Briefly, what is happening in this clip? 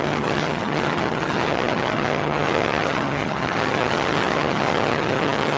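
Loud, steady wind rush buffeting the microphone of a motorcycle ridden at about 87 km/h in fifth gear, with the engine barely standing out beneath it.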